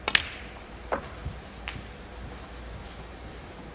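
A snooker cue tip strikes the cue ball with a sharp click, followed by sharper clacks of snooker balls colliding about a second and about a second and a half later.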